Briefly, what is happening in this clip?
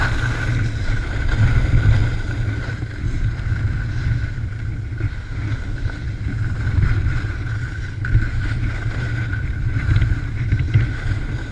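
Elan alpine skis sliding and scraping over packed, hard snow during a run downhill, with steady wind rush on the microphone and a steady high hum underneath.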